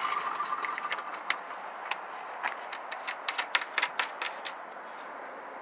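Engine-driven welder/generator running down and stopping, its steady whine fading out about half a second in. It is followed by about a dozen sharp, irregular clicks over the next few seconds.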